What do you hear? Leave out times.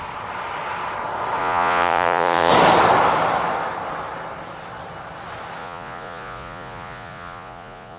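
A vehicle passing close by on the highway.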